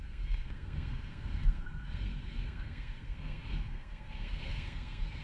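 Wind buffeting the microphone of a camera carried by a skier descending fast through off-piste snow, with a steady hiss of skis sliding through the snow. The sound swells and eases in small gusts.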